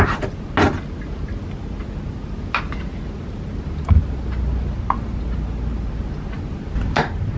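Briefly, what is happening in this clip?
Kitchen knife knocking on a wooden cutting board as golden kiwi is cut.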